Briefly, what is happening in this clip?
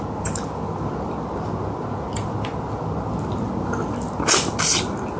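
A person biting, sucking and chewing on a juicy lemon piece: quiet chewing with a few short, sharp wet smacks.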